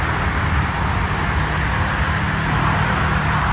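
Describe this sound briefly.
Crickets chirping in a steady, evenly repeating pulse, over a continuous low hum and hiss of background noise.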